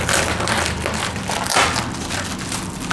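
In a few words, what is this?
bubble mailer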